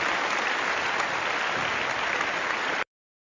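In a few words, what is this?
applause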